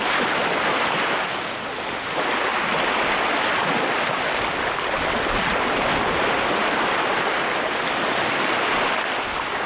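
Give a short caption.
Small Chesapeake Bay waves breaking and washing up a sandy shore.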